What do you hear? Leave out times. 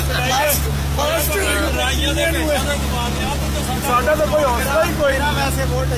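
Motorboat engine running with a steady low drone, with several people chattering over it.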